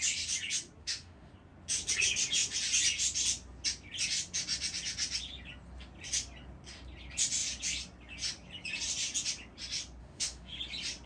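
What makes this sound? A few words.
budgerigar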